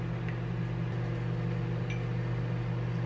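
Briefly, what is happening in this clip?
Microwave oven running with a steady electrical hum as it heats a bowl of instant germinated brown rice.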